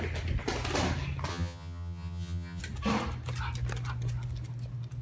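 A small dog moving about on a hardwood floor: scattered light clicks and rustles over a faint steady hum.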